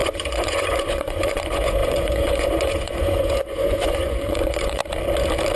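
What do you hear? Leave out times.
Mountain bike descending a dirt singletrack, heard from a handlebar-mounted camera: steady wind buffeting on the microphone and tyre rumble over dirt and rock, with frequent rattles and knocks from the bike.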